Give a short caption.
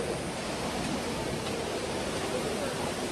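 Waterfall rushing, a steady, even roar of falling water.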